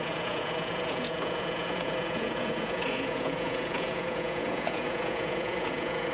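Strautmann Giga-Vitesse forage wagon unloading silage, its tractor-driven unloading gear and the tractor engine running steadily under load: a constant mechanical drone with a steady pitch.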